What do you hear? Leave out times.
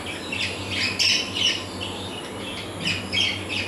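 Budgerigars chattering and chirping with quick, high warbling calls.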